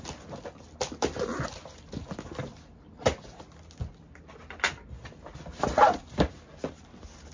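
Cardboard box and paper packing being handled: rustling and scraping with a string of sharp knocks and thumps, and a short squeak about five and a half seconds in.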